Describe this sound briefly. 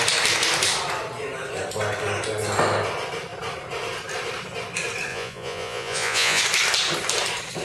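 Aerosol spray paint can being shaken, its mixing ball rattling and clinking inside the metal can in several bouts.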